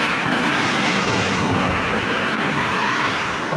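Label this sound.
river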